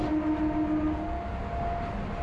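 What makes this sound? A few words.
train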